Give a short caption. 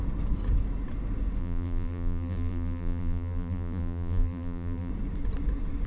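Steady low road and engine rumble of a moving car heard from inside the cabin, with a few faint knocks and clicks scattered through.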